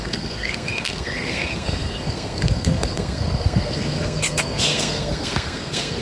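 A steady high-pitched insect trill with a few short bird chirps over it, and scattered soft clicks of two cats crunching dry kibble from a plastic bowl.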